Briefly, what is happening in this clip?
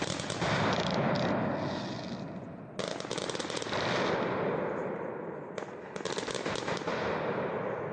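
Aerial fireworks going off in quick succession: a near-continuous run of bangs and crackling.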